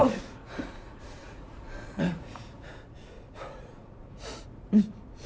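A person breathing unevenly, with a few short gasps: one at the start, one about two seconds in and one near the end.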